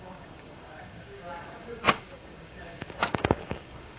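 Small metal clicks of a screw and hand screwdriver against the metal end cap of a vertical rod panic exit device: one sharp click about halfway through, then a quick cluster of clicks near the end as the screw is set in place.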